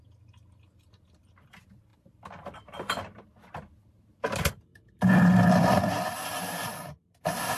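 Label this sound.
blender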